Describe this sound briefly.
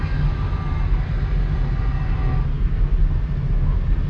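Steady low rumble of distant city traffic.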